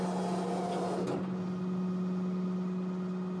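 Dennis Phoenix refuse truck's hydraulic rear packer running, a steady hum under mechanical noise as the packer plate sweeps through the hopper. A single sharp clunk about a second in.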